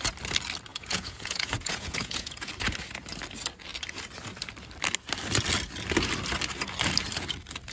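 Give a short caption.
Aluminium foil crinkling and crackling as a tin-foil cooking packet is pulled open by hand.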